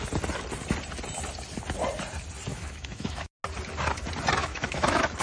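Horse's hooves beating on sandy ground at a canter under a rider, a quick irregular run of dull thuds, broken by a split-second dropout a little past the middle.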